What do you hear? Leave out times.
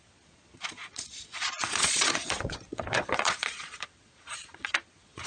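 A sheet of wrapping paper being folded by hand: soft rustles and fingers rubbing along the creases.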